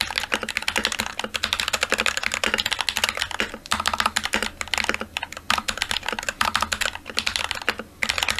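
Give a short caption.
Fast, continuous typing on an NK65 mechanical keyboard with prelubed NK_ Silk Yellow linear switches and PBT Cherry-profile keycaps, in a polycarbonate case on an aluminium plate. A dense run of key clacks is broken by a few brief pauses.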